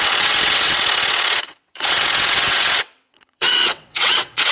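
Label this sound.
impact wrench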